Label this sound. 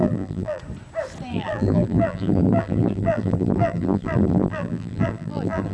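farm animal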